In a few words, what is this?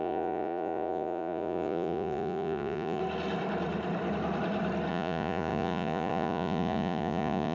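train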